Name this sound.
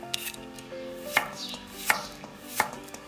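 knife chopping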